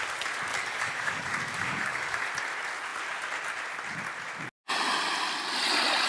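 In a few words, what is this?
applause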